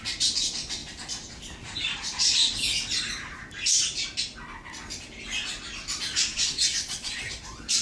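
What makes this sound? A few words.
budgerigar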